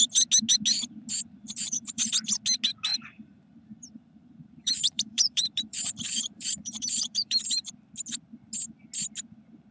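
Blue tit nestlings in a nest box giving rapid, high-pitched begging calls, several a second; the chorus stops for about a second and a half, starts again, and thins out towards the end.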